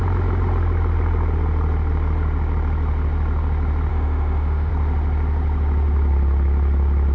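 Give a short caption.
Mercedes-Benz S65 AMG's twin-turbo V12 idling through its stock exhaust just after a cold start. The note is steady and even at a raised cold-start idle.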